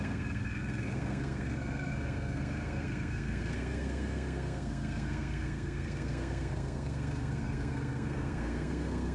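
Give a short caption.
ATV engine running under way.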